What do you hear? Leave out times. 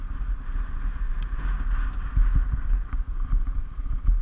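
Luge sled runners sliding over the packed snow of a toboggan run: a steady scraping hiss over a low rumble.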